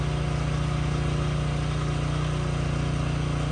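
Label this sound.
feeding cart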